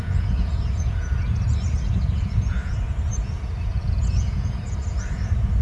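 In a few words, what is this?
bird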